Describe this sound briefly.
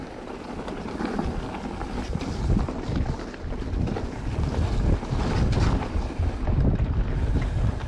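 Wind buffeting the microphone of a camera carried by a mountain biker riding a trail, a loud, gusting rush, with scattered knocks and rattles.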